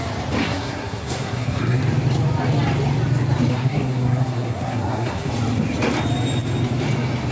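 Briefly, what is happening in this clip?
Outdoor market background.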